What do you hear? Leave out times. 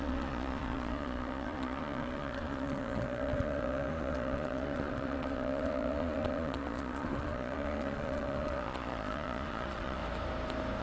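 Car driving, heard from inside the cabin: a steady low rumble of engine and road noise with a few scattered clicks and rattles.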